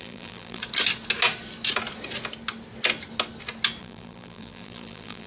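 Irregular light clicks and clacks of metal parts and hand tools at a motorcycle's front fork and upper triple clamp as a fork leg is worked loose, the loudest two about a second in, over a faint steady hum.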